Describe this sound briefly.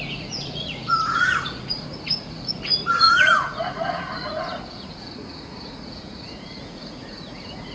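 Dawn birdsong in the countryside: many birds chirping and calling.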